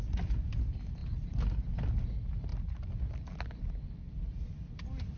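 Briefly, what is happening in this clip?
Road noise inside a car driving over rutted, icy packed snow: a steady low rumble.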